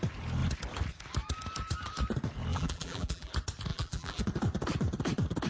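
Human beatboxing into a handheld microphone: a fast run of snare and hi-hat-like clicks over deep kick drums that drop in pitch, with a brief high tone about one and a half seconds in.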